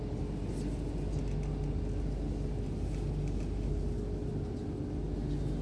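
Hong Kong MTR Q-Train (Hyundai Rotem electric multiple unit) running between stations, heard from inside the carriage: a steady low rumble of wheels on rail and running gear, with a steady hum from the traction equipment that fades about one and a half seconds in.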